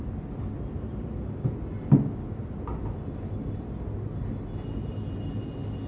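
A dull knock of the wooden temple cabinet being handled, about two seconds in, with a smaller knock just before it, over a steady low hum.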